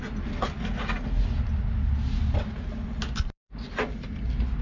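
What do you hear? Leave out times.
Clicks and metal knocks of a hand socket tool turning the nuts that hold a fuel pump assembly down on the fuel tank, with a few quick runs of ratchet-like ticking, over a steady low rumble.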